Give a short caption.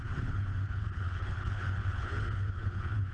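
Snowmobile engine running at a steady cruising speed.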